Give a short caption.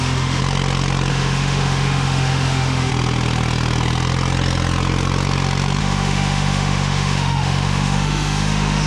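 Farmtrac tractor's diesel engine running steadily.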